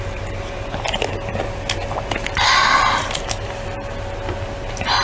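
Small mouth and swallowing sounds of a person drinking from a plastic juice bottle, with two short breathy rushes of noise, the louder about two and a half seconds in and a shorter one near the end.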